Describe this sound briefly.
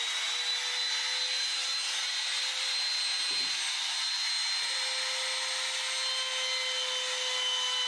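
Compact trim router running at full speed with one steady high whine as it cuts hinge recesses in chestnut wood.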